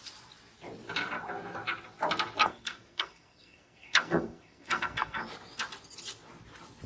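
Irregular knocks, taps and clatters as a fishing rod, line and a small freshly caught fish are handled in a small boat, with a dull low thump near the end.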